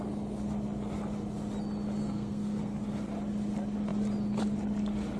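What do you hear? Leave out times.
An engine running steadily with a constant low hum, under wind noise on the microphone.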